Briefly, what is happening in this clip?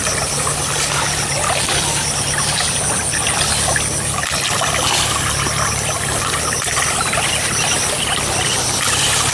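Small canal stream flowing and trickling steadily, under a low steady hum, with a few short clicks from handling scattered through.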